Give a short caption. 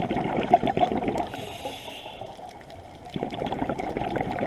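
Scuba diver's regulator breathing underwater, about seven breaths: a short hiss on each inhale.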